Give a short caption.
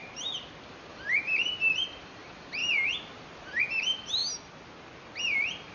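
Wild songbirds singing.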